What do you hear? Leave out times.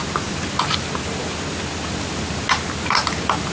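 A metal spatula tool digging into and cracking pressed powder eyeshadow in its plastic compact: irregular sharp clicks and scrapes, some in quick clusters.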